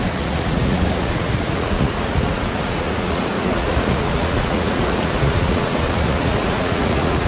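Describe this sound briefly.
Steady rush of a mountain stream running over rocks and small cascades.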